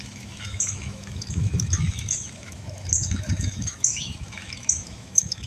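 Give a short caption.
Wind gusting on the microphone of a moving bike.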